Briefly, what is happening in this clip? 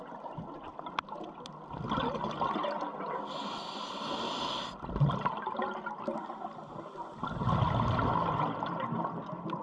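A scuba diver breathing underwater through a regulator.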